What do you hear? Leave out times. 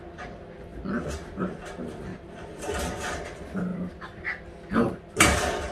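Eight-week-old Siberian husky puppies play-growling and yipping in short, scattered bursts as they wrestle.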